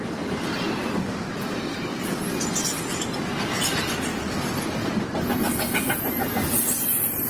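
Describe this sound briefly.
Double-stack container train's well cars rolling past, a steady rumble of steel wheels on rail with repeated wheel clatter.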